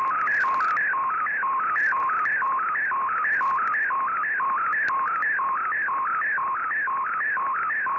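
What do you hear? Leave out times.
Shortwave radio picture transmission received on an Icom IC-R8600: a fast, evenly repeating warble of tones over a steady low tone, one sweep per scan line, as a picture is decoded line by line, over light receiver hiss.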